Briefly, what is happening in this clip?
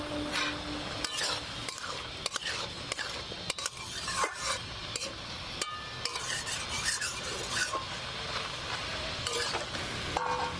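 Metal spatula scraping and clinking against a metal kadai as greens and vegetables are stir-fried, many short strokes over a steady sizzle of the frying.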